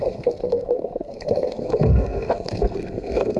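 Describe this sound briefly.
Water sloshing and gurgling close to the microphone, loud and uneven.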